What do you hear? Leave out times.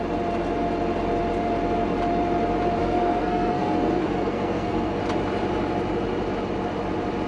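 Tractor running while being driven, heard from inside its cab.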